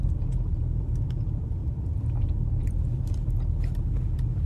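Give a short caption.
Close-up chewing and biting of someone eating salmon, with many small scattered clicks and crunches. Under it runs the steady low rumble of the car's cabin.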